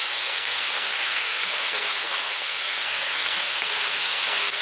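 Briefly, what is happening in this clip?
Chunks of meat sizzling and frying steadily on a hot steel disc pan over a campfire, with a wooden spatula stirring them now and then.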